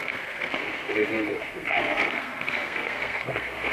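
A short, low voice sound from a man about a second in, with a few soft knocks and handling noise, over a steady hiss.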